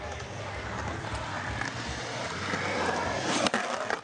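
Skateboard wheels rolling on a concrete bowl, the rolling noise building toward the end, with a couple of sharp clacks from the board near the end.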